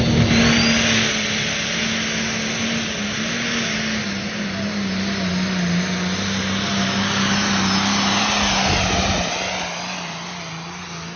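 Diesel pulling tractor running flat out as it drags a weight-transfer sled down the pulling track, its engine note holding steady and then falling off about nine and a half seconds in.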